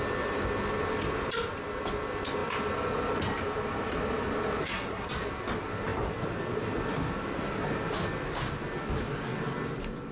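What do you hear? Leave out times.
A steady mechanical hum throughout.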